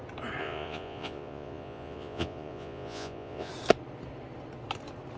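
Scattered light metallic clicks and taps from working a hydraulic shop press and its jack handle, with one sharper click about three and a half seconds in.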